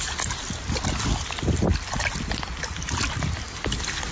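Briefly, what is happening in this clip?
Rainwater running out of a drain pipe into a puddle, trickling and splashing, with many small irregular splashes and taps throughout.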